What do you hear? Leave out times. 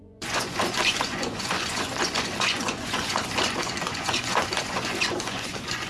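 Tach-It label rewinders winding a strip of paper labels: a steady crackling, rustling paper noise with scattered small ticks.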